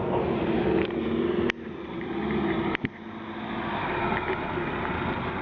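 Engine of a lifted 4x4 minivan pulling up a sandy dirt slope, steady and getting louder as it comes close, with a couple of sharp clicks along the way.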